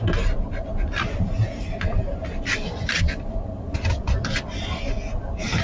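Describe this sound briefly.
Kraft card stock being handled and pressed on a cutting mat: irregular scrapes, rustles and light taps of cardboard.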